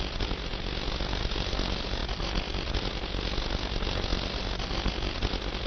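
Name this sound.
hiss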